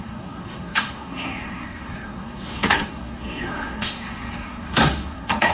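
Sharp clicks and knocks from a padded chiropractic treatment table as a heavy patient shifts and turns onto his back: about five separate knocks, the loudest about four and a half seconds in.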